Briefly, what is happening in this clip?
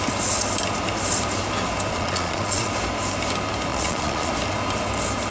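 Pen nib scratching on paper in quick, irregular short strokes as lines are inked onto a manga page, over a steady low electrical hum.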